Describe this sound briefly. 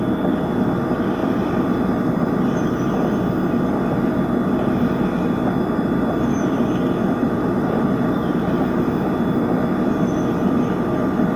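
A steady low background hum with a few constant tones running through it, like distant machinery or traffic. Faint high chirps come and go now and then.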